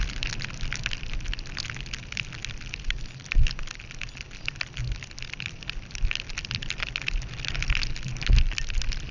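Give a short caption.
Skis sliding and scraping over snow: a steady hiss dotted with many small crackles, over a low rumble. A few dull thumps stand out.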